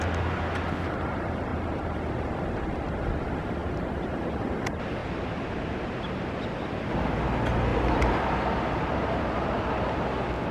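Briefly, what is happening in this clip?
Car driving on a wet road in rain: engine hum under a steady rush of tyre and road noise.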